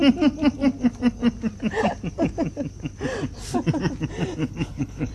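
Hearty human laughter, a quick run of short repeated 'ha' pulses, several a second, dying away near the end, over crickets chirping steadily.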